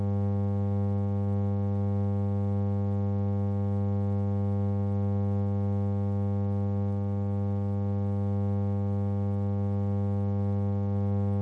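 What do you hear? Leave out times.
Steady electrical mains hum, a low buzz with many evenly spaced overtones that never changes in pitch or level. It is the only thing on the track, since the film itself has no sound.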